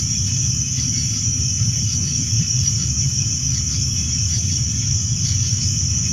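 Crickets chirring steadily in a high-pitched band, over a low steady rumble of background noise.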